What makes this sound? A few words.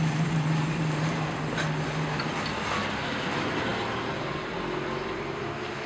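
motor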